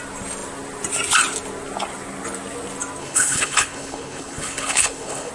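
Chopped vegetables being stirred in a steel bowl, with a few light clinks against the bowl, the sharpest about a second in, over a faint steady hum.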